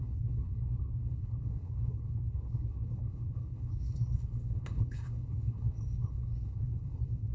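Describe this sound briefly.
A steady low hum of room background, with faint, scattered light clicks and taps from a small brush dabbing glitter onto a wet acrylic pour painting.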